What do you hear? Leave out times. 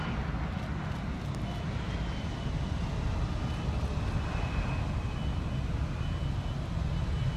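Jet engines of a Bombardier CRJ regional jet on landing.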